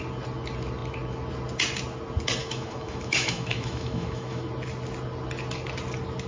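Three sharp metallic clicks from a small handheld stapler, about one and a half to three and a half seconds in, over a steady low hum.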